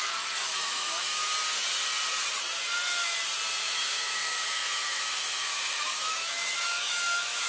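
Handheld electric power tool carving a block of ice, a steady high whine that dips slightly in pitch now and then as it bites, over a hiss.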